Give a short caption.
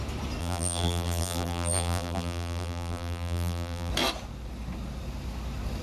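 Diesel engines of a crawler excavator and a loaded dump truck running steadily.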